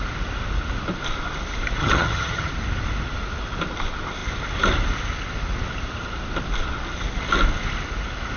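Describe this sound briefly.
Racing eight rowing at a steady rate of about 22 strokes a minute.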